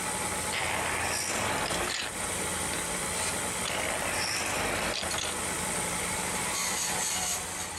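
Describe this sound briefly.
Belt-driven wood lathe running steadily while a hand presses on the spinning wooden rod, giving a rough rubbing and scraping over the machine's hum.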